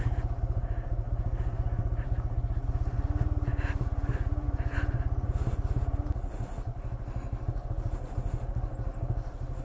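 Motorcycle engine running steadily while being ridden, with a continuous low rumble.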